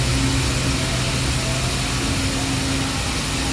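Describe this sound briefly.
Injection molding machinery running in the plant: a steady, loud mechanical hum with a low drone and a few steady higher tones.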